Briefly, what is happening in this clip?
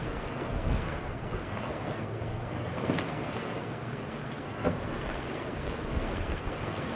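Motorboat running through rough, choppy water, with waves, spray and wind buffeting the microphone, and several sharp thumps.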